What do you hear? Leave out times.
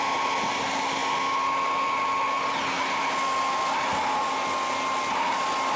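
Handheld hair dryer switching on and running steadily at one speed, a constant hum with a higher whine over a rush of air, blowing onto the metal back of an LCD panel.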